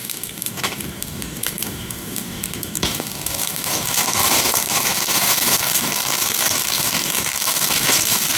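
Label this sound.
food packet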